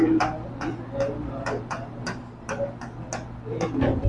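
Writing on a blackboard: short irregular taps and scrapes of the writing tip against the board, about three or four a second, with a low thump near the end.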